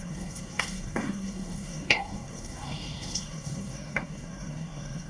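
A wooden spatula stirring noodles and vegetables in a simmering stainless-steel wok, over a steady low hum. The spatula knocks sharply against the pan three times.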